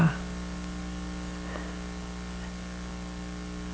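Low, steady electrical mains hum on the recording, with one brief spoken syllable at the very start.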